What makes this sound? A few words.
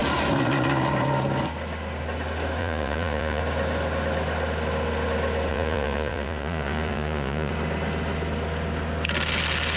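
stump grinder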